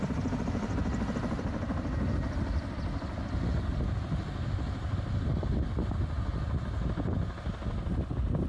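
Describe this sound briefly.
Engines of heavy water-cannon trucks running, with a helicopter overhead.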